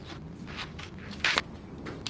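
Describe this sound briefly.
Small plastic spring clamps snapping and clicking as a thin wooden batten is clamped against a row of nails on a plywood sheet, with scrapes of the batten and hands on the plywood. About a dozen short, sharp clicks and scuffs come at irregular moments.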